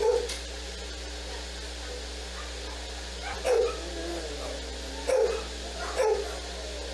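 A dog barking: two quick barks right at the start, then three single barks spaced a second or two apart.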